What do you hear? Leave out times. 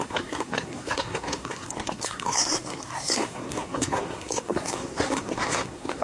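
Close-miked eating of sesame-crusted pumpkin cakes: steady crunching and chewing of the crisp sesame crust, with several louder crunchy bites spread through.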